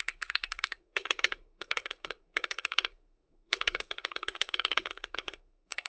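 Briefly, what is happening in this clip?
Typing on a KBDFans KBD67 V3 keyboard with lubed, filmed C³ Fierce Girls linear switches in a polycarbonate plate, tape-modded, under ePBT Sushi keycaps.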